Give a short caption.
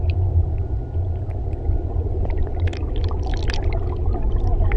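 River current heard underwater through a submerged camera.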